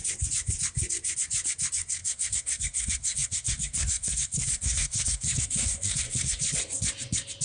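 Skin-on-skin rubbing of hands held close to a microphone, in rapid strokes about seven a second that stop suddenly at the end.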